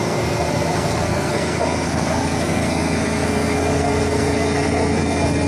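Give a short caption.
Demolition excavator's diesel engine running while its long-reach boom and crusher attachment move.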